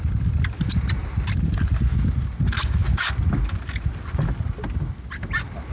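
Wind rumbling on the phone's microphone, with a handful of short sharp clicks from the rod and reel being worked during the fight with the fish; the two loudest clicks come about two and a half seconds in.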